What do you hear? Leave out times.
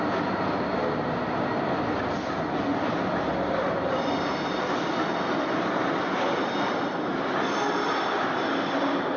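Class 66 diesel freight locomotive running slowly past with its engine droning.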